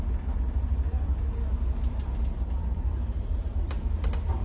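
Steady low vehicle rumble under a noisy hiss, with a few sharp clicks about three and a half seconds in.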